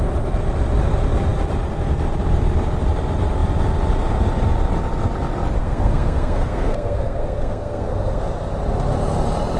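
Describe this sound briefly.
Motorcycle being ridden along a road, its engine running at a steady pace under heavy wind rumble on the microphone.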